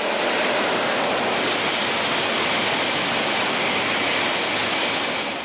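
E7-series Shinkansen passing through the station at speed on wet track, a loud steady rushing noise of the train and the spray it throws up. It cuts off suddenly near the end.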